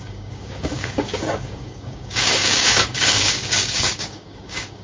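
Plastic wrapping crinkling and rustling as parts are handled and pulled out of a packed box, loudest from about two to four seconds in, with a few small clicks and knocks before that.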